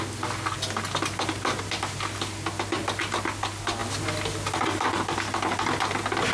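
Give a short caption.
A stick stirring and scraping in a small plastic tub, making quick, irregular clicks and taps. A steady low hum runs underneath.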